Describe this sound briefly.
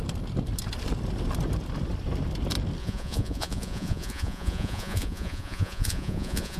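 Mountain bike ridden down a rough dirt trail: a steady low rumble of tyres on dirt, with frequent sharp rattles and clicks from the bike over bumps.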